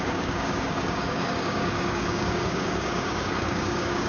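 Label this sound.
diesel engine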